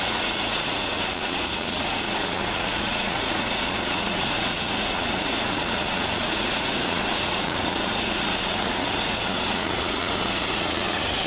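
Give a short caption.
Rescue helicopter running on the ground with its main rotor turning: a loud, steady mix of turbine whine and rotor noise over a low even hum.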